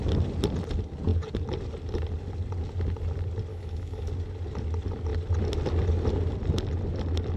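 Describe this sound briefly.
Wind buffeting an action camera's microphone on a mountain bike ridden fast over dirt trail, with tyre rumble and many sharp clicks and clatters from the bike over bumps.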